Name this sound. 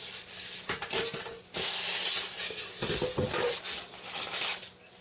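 paper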